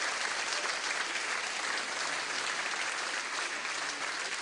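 Theatre audience applauding steadily, the dense even clatter of many hands clapping.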